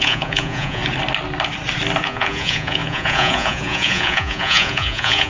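A small spoon clicking and scraping against a nonstick pan as hollow plastic balls are rolled through thick chocolate ganache, with rapid, irregular clicks as the balls knock together.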